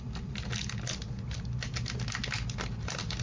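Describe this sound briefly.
Clear plastic parts bag crinkling in the hands as it is worked open: a steady run of small, irregular crackles and clicks.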